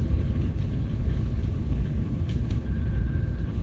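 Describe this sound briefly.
An airliner's flap drive whines over the steady low roar of the cabin while the trailing-edge flaps extend. Its pitch rises slightly.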